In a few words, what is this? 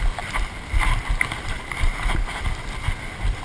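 footsteps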